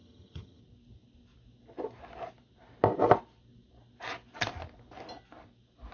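Handling noises as a plastic sound machine and its power cord are moved about on a table: a click, then several short rubbing and knocking sounds, the loudest about three seconds in.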